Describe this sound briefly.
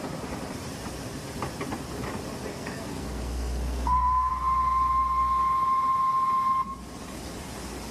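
Narrow-gauge steam locomotive Welsh Pony running, heard from its tender: the steady rattle and rumble of the engine and its wheels on the rails.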